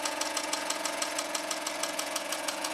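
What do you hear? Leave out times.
Wilesco D20 toy steam engine running fast with an even, rapid chuffing beat, driving a belt-driven model workshop line shaft.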